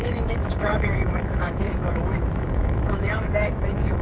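A woman talking over a steady low rumble inside a car cabin.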